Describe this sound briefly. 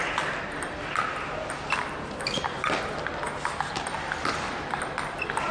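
Table tennis rally.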